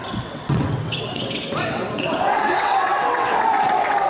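A volleyball struck once with a sharp knock, about a second in, amid high squeaks of sneakers on the hardwood gym floor. After about two seconds, people start shouting in long, sustained calls.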